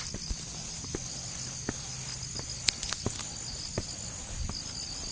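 Footsteps climbing dirt trail steps, a sharp scuff or thud every half second or so, over a steady high chirring of insects in the grass.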